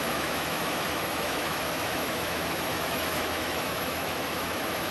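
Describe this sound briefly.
The 850 hp Albach Diamant 2000 wood chipper running under load as it chips logs fed in by its crane: a loud, steady machine noise with a constant high whine over it.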